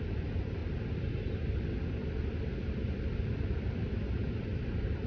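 Steady low rumble with a hiss of outdoor street background noise, picked up by a phone microphone held against clothing.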